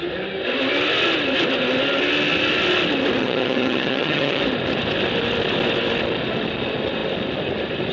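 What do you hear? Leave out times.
Sand rail's Suzuki Hayabusa inline-four motorcycle engine running under throttle, its pitch rising and falling over and over as the rail works through the dunes.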